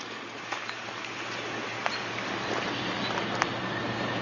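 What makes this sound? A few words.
vehicle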